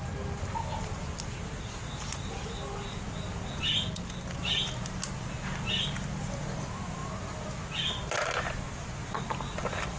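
Light handling of small carburetor parts: a few soft scrapes and sparse sharp clicks, the loudest about eight and a half seconds in, over a faint low hum.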